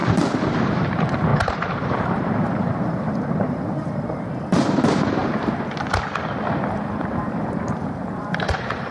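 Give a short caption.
Aerial firework shells bursting overhead.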